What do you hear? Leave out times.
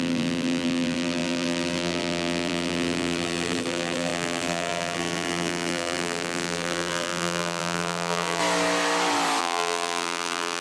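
Pro Mod pulling tractor's V8 engine running hard and held steady while hooked to the sled.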